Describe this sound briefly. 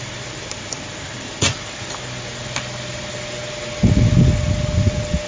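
Small sharp clicks as a metal connector cover plate is fitted over a phone's logic board and a screwdriver is set on its screw, about five in all. They sit over a steady fan-like hum.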